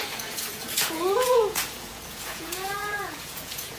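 An animal calling twice, about a second apart, each call a short rise and fall in pitch in the manner of a cat's meow.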